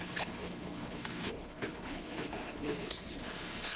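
A few short, hissing rustles over a steady low hum, the two loudest about three seconds in and near the end.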